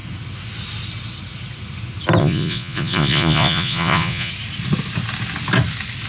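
Metal knocks and clanks as a hinged double-sided grill pan (Ridgemonkey type) on a portable gas stove is unclipped and swung open on frying bacon and egg. One loud knock comes a couple of seconds in, then a quick run of clicks and knocks, and two more near the end, over a low steady hum.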